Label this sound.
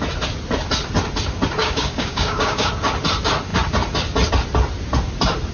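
paintbrush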